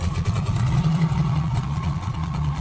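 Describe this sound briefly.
Drag-prepped sixth-generation Chevrolet Camaro running close by after a burnout.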